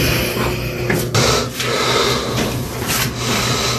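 A person's heavy breathing and rustling while squeezing into a too-small space, in several short, breathy puffs.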